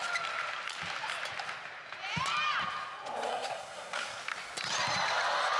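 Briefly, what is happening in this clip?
Badminton rally: sharp racket strikes on the shuttlecock and short squeaks of court shoes on the mat.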